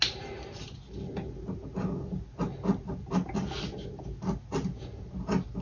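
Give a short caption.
Hand edge beveler shaving the edges of thick English bridle leather pieces: a run of faint, short, irregular scraping strokes, with a few sharper clicks.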